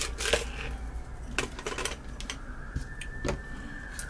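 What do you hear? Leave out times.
Police siren wailing.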